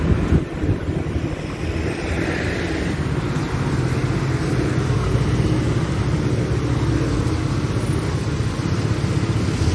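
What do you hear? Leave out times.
City street traffic: cars running and passing.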